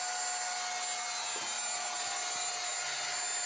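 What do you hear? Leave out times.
Small electric air pump running continuously as it inflates a large vinyl swan pool float: a steady motor whine over a rush of air.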